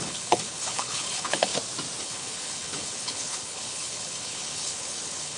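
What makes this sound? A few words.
handling noise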